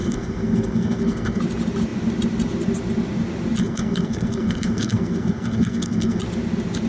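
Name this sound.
paintbrush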